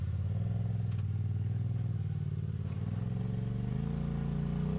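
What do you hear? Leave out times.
Side-by-side UTV engine revving up and down under load while rock crawling.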